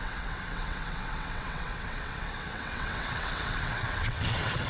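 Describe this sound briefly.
Aircraft engine drone and wind rushing through the open jump door.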